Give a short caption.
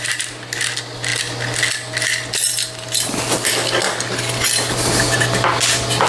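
Irregular clicks and clatter of hand tools and small metal and plastic parts as a bracket is worked off the back of the printer's control assembly, over a steady low hum.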